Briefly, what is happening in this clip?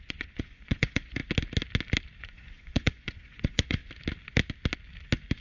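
Professional fireworks display.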